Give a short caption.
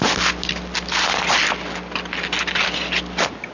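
Computer keyboard typing in irregular bursts of keystrokes.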